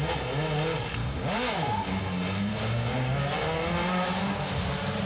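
Stunt truck's engine revving: a quick rise and fall in pitch about one and a half seconds in, then running at a steady, slightly rising pitch as the truck gets under way.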